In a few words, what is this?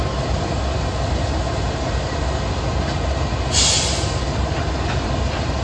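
diesel locomotive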